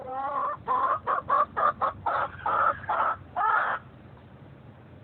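Chicken clucking loudly: a rising call, then a quick run of about nine short, pitched clucks, roughly three a second, that stops about three and a half seconds in.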